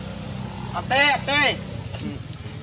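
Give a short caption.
A motor engine running steadily underneath.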